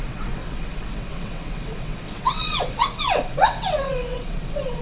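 Alaskan Malamute whining: a run of short, high cries from about halfway through, each falling in pitch. The whining of a dog frightened by thunder.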